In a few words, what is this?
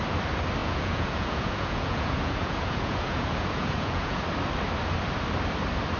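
river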